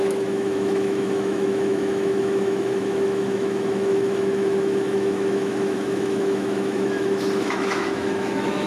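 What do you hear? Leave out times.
Double-deck MI2N electric multiple unit standing at the platform with a steady electrical hum from its onboard equipment.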